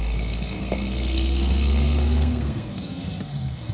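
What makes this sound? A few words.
garbage truck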